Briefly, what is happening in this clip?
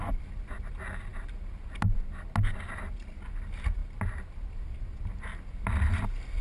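Water slapping and sloshing against a sail kayak's hull right at the waterline.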